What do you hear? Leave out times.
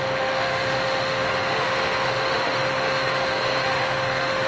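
Diesel-electric freight locomotives running steadily at a standstill, pumping up the train's brake air, with a constant whine over the engine noise.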